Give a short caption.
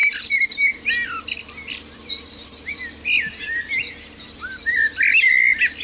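Dawn chorus: several songbirds singing at once.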